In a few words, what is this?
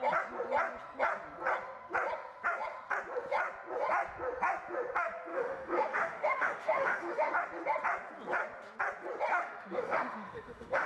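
dog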